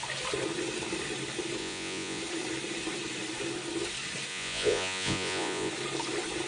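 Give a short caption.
Water running from a bathroom sink tap, with splashing as the face is rinsed.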